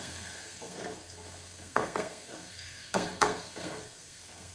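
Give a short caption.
Metal perforated skimmer clinking and scraping against a steel kadai as it turns gulab jamun balls deep-frying in oil, with a faint sizzle of the oil between the strokes.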